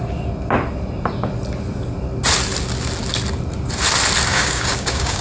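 A ceramic mug set down on a table with a sharp knock about half a second in, followed by two light clicks. A thin plastic bag then rustles and crinkles in two spells, briefly about two and a half seconds in and again for about a second near the end.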